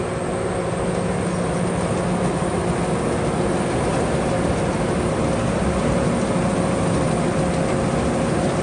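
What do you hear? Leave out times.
Tracked rice combine harvester running steadily as it cuts rice: a continuous engine drone with a steady low hum, mixed with the noise of the header and threshing machinery.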